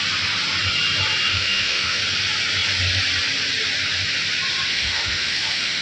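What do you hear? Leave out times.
A steady, even hiss with a few faint low thumps underneath.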